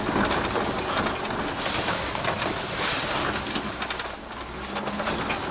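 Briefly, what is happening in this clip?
Kei truck driving on a rough dirt farm track, heard from inside the cab: a steady engine hum under road and tyre noise, with frequent rattles and knocks from the cab and load over bumps.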